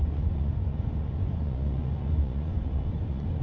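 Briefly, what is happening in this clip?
Steady low rumble of road and wind noise heard from inside a car travelling at highway speed.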